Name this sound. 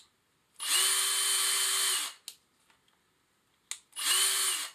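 cordless drill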